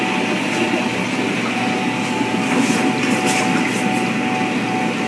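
Steady hum and water wash of a reef aquarium's pumps and circulation, with a constant tone and a few faint high ticks about halfway through.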